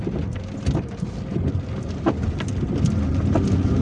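Inside a car driving slowly in rain: a steady low rumble of the car on the road, with scattered, irregular ticks of raindrops hitting the roof and windscreen.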